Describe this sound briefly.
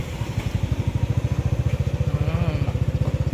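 Motorcycle taxi's engine running under a passenger, a low, evenly pulsing putter.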